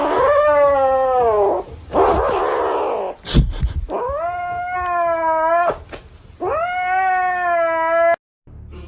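Kitten yowling: three long drawn-out wailing calls with rough, growl-like stretches between them, as it clutches a plush toy that a hand is tugging at. A short knock comes about three and a half seconds in.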